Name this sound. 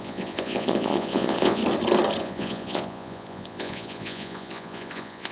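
handling noise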